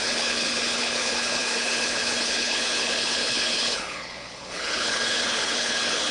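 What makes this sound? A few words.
hair dryer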